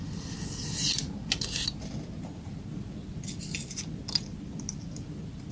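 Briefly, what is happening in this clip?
Snap-off craft knife blade cutting through a small block of modelling foam.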